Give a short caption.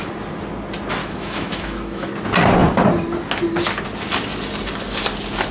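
Kitchen handling sounds.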